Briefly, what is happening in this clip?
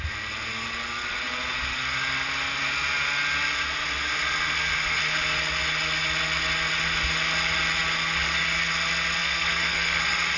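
Kid kart's small engine at racing speed, heard from the kart itself. Its pitch climbs and holds high.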